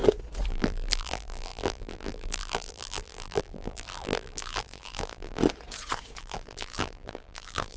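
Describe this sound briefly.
Crunchy white freezer frost being bitten and chewed close to a lapel microphone: a continuous run of sharp, irregular crunches.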